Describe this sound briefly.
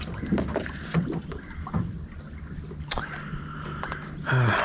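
Light clicks and knocks of hands and tackle against an aluminium jon boat while a swallowed hook is worked out of a shellcracker's mouth.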